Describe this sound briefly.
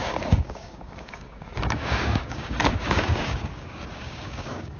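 A cardboard shipping box and its plastic air-cushion packing being handled and searched.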